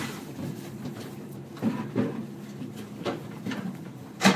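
Boat being hauled out of the water by a tractor, heard from inside the wheelhouse: a steady low rumble with a few short knocks and clunks, the loudest near the end.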